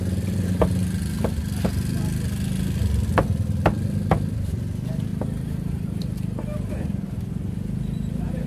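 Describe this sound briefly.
A large knife chopping yellowfin tuna on a wooden chopping block.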